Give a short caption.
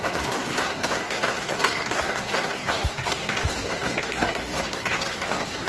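Audience applauding, with many hands clapping in a dense, steady patter. A few dull thuds fall here and there through it.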